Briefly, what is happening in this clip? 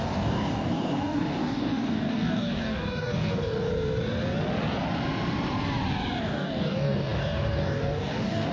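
Brushless motors and propellers of a 5-inch FPV quadcopter (T-Motor F40 Pro II 2400kv on Gemfan 5152 props) whining, the pitch rising and falling with the throttle as it banks and dives, over a steady rush of air noise.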